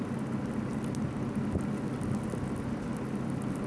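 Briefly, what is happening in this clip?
A car engine idling steadily, a low even rumble under a constant hiss of noise, with a few faint clicks.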